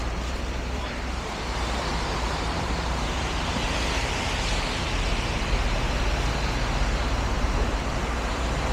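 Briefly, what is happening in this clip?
City street traffic: a steady low rumble of engines and tyres.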